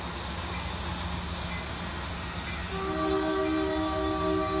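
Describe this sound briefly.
Amtrak Pacific Surfliner train rolling through the station with a steady low rumble.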